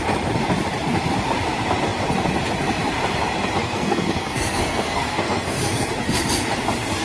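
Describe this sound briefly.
JR Freight container train's wagons rolling past close by: a steady rumble and clatter of steel wheels on rail.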